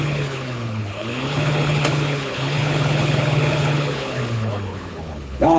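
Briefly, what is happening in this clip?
Volkswagen Polo's engine revved hard over and over, holding high revs between quick dips as it spins its tyres in a smoky burnout.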